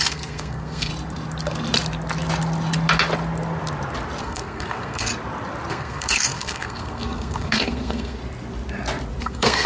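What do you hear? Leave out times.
A ladle clinking and knocking against an aluminium stockpot and a ceramic bowl with a metal spoon in it while menudo broth is ladled and poured into the bowl, with liquid splashing and dripping between the clinks. The knocks come irregularly, a dozen or so.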